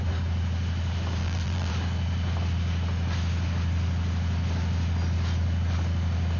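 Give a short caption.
Freight wagons rolling past with wheel clatter over rail joints, over the steady low drone of the pusher locomotive's 10D100 two-stroke opposed-piston diesel working under load at the rear of the train. The engine drone grows slowly louder as the pusher approaches.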